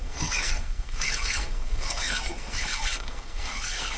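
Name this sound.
fishing reel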